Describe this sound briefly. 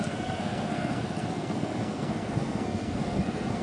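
Level-crossing warning bell ringing steadily while a Sotetsu electric commuter train runs over the crossing.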